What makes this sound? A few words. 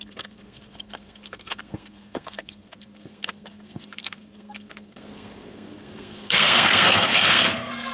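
stand mixer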